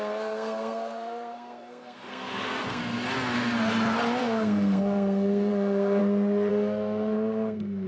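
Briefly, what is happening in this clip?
Racing hatchback's engine held at high revs as it climbs a hill-climb course, a steady high engine note.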